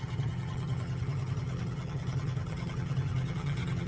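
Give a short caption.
4-cylinder diesel engine of a 1998 Gehl 4625 skid steer running on its freshly rebuilt fuel injection pump, with an even pulsing beat.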